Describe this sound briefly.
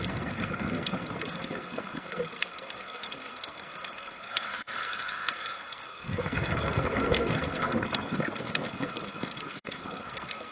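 Underwater reef ambience.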